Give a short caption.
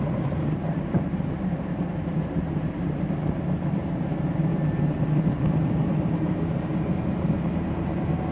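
Cummins ISL9 diesel engine of a NABI 416.15 transit bus running, heard from the rear seats inside the bus, its note steady with small shifts in pitch.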